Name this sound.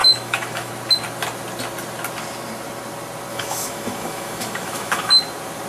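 keyboard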